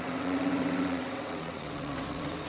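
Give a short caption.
The twin-turbo V6 of a Nissan 300ZX Twin Turbo (Z32) revving up and down as the car moves off under power for a burnout.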